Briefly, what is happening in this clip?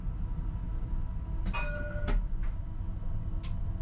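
Cab of a GVB 15G tram (CAF Urbos 100): a steady low rumble with scattered clicks.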